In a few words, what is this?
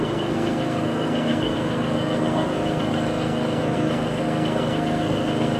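truck engine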